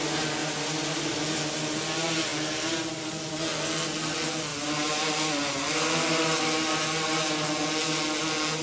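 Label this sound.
drone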